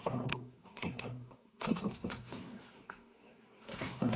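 A strip of paper rustling and tearing in short bursts, about three, as a cat claws at it and pulls it through a slot in a plastic tub.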